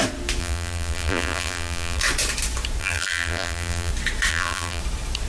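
An egg being cracked and its shell pulled apart over a mixing bowl: a string of light, sharp clicks and taps.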